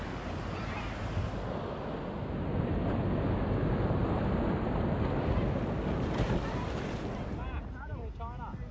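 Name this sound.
ocean surf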